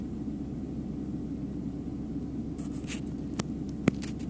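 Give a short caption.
A cold GM 5.7-litre TBI V8 in a 1992 GMC Suburban idles steadily at about 1000 rpm with a low, even rumble.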